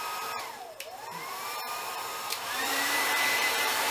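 Hair dryer blowing hot air onto a tablet's edge to soften the screen adhesive. Its motor whine drops in pitch and dips about half a second in, then spins back up. After a click near the middle it runs louder at a higher pitch, switched up to more power.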